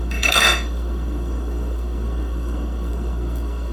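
A metal spoon scraping briefly about half a second in as it scrapes the leathery skin off a baked butternut squash half, followed by a few faint small ticks.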